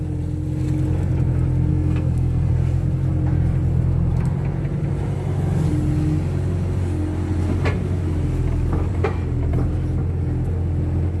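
Kato crawler excavator's diesel engine and hydraulics working under load, heard from inside the cab while it digs and swings. The engine note is steady and grows louder about half a second in, with a hydraulic whine that comes and goes and a couple of sharp metal clanks near the end.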